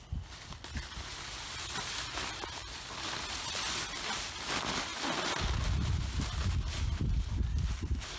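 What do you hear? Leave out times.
Rustling and crinkling of the Marmot Tungsten UL 1P tent's fabric as it is handled, lifted and gathered up while being taken down, loudest in a few sharp handling bursts.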